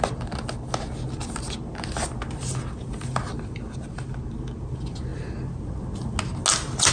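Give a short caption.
Hands handling Apple Watch paper and cardboard packaging: paper sliding, rustling and tearing, with scattered sharp clicks and taps.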